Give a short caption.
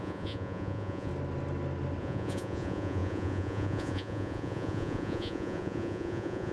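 Tour bus engine running while the bus drives along a narrow road, heard from inside the cabin.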